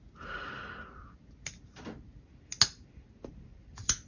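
Winter Blade Co. Factor folding knife worked by hand: a soft short hiss, then a few light clicks from its magnetic detent and lock, and a sharp snap near the end as the blade is flicked open.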